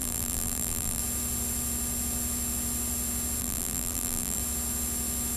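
Steady hiss with a constant electrical hum and faint high whines, unchanging throughout and with no other sound: the noise floor of an old silent film's transfer.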